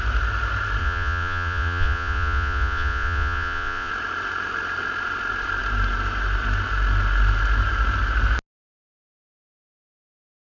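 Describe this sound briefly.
Underwater recording at a creel on the seabed.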